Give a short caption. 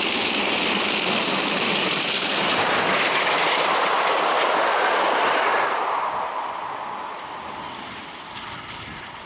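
Victorian Railways R class 4-6-4 steam locomotive hauling a passenger train, its sound building as it approaches.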